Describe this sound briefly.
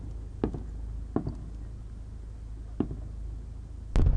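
A few sharp, distant firework pops.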